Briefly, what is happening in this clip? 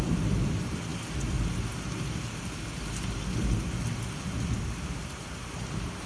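Heavy summer downpour with thunder: steady rain hissing and pattering on the window glass.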